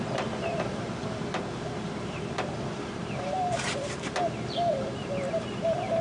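A dove cooing faintly, a run of low wavering notes in the second half, with a few faint clicks.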